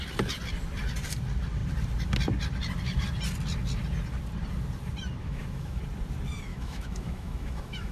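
Gulls calling in short squawks over a steady low rumble of strong wind, heard through a car window, with a few soft knocks, the loudest near the end.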